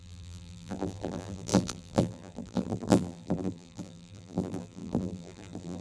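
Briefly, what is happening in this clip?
A string of about a dozen sharp, irregular knocks and clatters from hollow plastic playhouse panels being handled and fitted together during assembly.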